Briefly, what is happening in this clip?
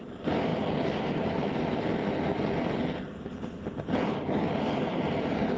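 A large gas blowtorch burner heating a small copper boiler for silver soldering. It catches with a few sputters.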